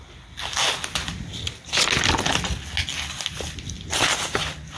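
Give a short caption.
Loose sheets of paper rustling and crinkling in several surges as they are moved aside.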